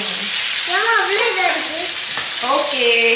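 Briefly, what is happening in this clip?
Chicken pieces frying and sizzling in butter in a pan, with stirring from a wooden spoon and a few sharp snips of kitchen scissors cutting the chicken in the pan. Pitched, voice-like sounds come and go over the frying.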